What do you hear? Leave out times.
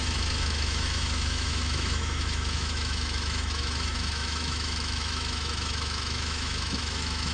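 LDV G10 van's turbocharged petrol engine idling steadily, with steady high whistling tones over the low hum: the annoying engine whistle the owner is chasing.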